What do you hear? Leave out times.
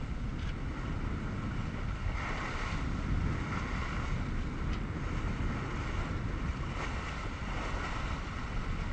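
Wind buffeting the microphone over the steady rush and splash of water along the hull of a Tanzer 22 sailboat under sail on a beam reach.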